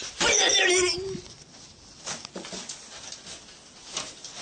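A short, sharp yelp-like cry about half a second in, then scattered light knocks and handling noise.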